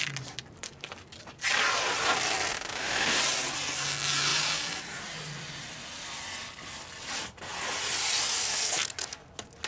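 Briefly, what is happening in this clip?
Plastic wrap being pulled off its roll in long stretches and wound around moving blankets, a hissing, crackling tear that repeats with short pauses.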